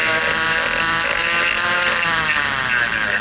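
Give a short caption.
A handheld rotary tool (Dremel-type) with a small cutting bit grinds cured epoxy bedding compound out of a rifle stock.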